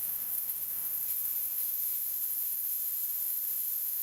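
Crest Ultrasonics Powersonic 1200D-45 ultrasonic cleaner running at its 45 kHz setting: a steady, loud, high-pitched hiss with a buzz, the sound of cavitation in the tank's liquid.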